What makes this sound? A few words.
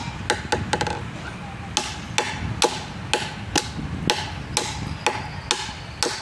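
hatchet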